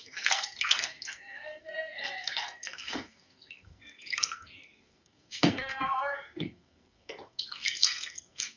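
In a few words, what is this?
washing vegetables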